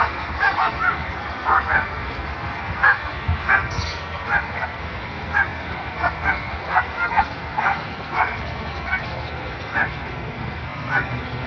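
A dog barking repeatedly, short single barks about one or two a second at an uneven pace.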